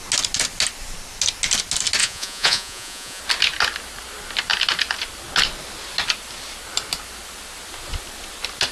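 Computer keyboard keystrokes: irregular quick runs of typing with short pauses between, faint.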